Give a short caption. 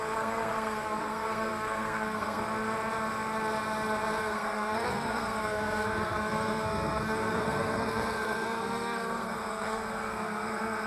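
A DJI Phantom quadcopter's motors and propellers whining steadily in flight, heard close up from a camera on the drone itself.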